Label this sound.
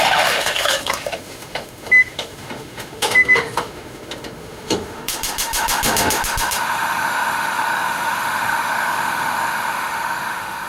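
pouring water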